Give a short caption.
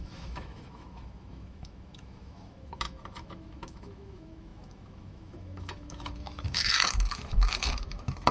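Hand work on a monitor's sheet-metal chassis and circuit board: scattered clicks and knocks of the board and a screwdriver against the metal frame, with a few short rattling clatters of small metal screws being handled on the desk.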